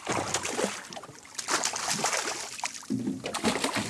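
Irregular water splashing at the side of a small boat, with scattered sharp clicks and knocks.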